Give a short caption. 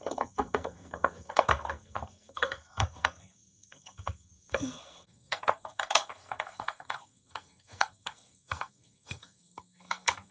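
Screws being turned in by hand with a screwdriver through the metal mounting plates of a wooden stool frame: a long run of small, irregular clicks and ticks in quick clusters.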